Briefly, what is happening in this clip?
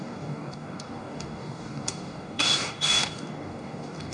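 Cordless drill/driver backing out a wall switch's mounting screws in short spurts.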